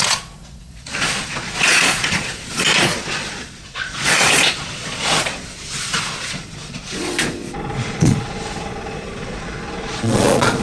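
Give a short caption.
Scattered handling noises in a small room.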